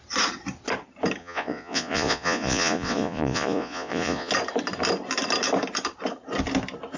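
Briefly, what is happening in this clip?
Steel parts of a Krag-Jørgensen rifle being handled and fitted together during reassembly.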